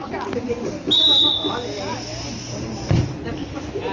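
A referee's whistle gives one short blast, signalling the restart. About two seconds later a football is struck with a single sharp thud, the loudest sound, as the set piece is taken.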